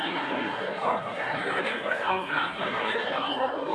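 Many people talking at once: a steady babble of overlapping voices in a large hall.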